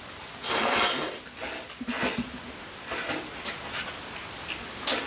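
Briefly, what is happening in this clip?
Two people slurping mugwort knife-cut noodles (kalguksu) from soup.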